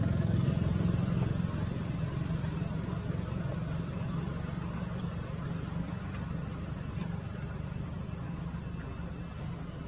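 A motor engine's low drone, loudest at the start and slowly fading away.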